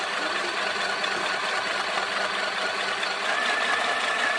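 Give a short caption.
Mini sewing machine stitching a seam through fabric, running at a steady speed.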